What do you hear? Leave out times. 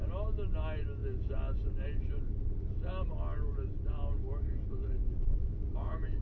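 Indistinct speech over a loud, steady low rumble of a moving vehicle.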